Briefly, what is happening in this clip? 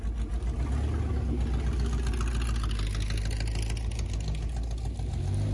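A car engine running loud and close with a deep rumble.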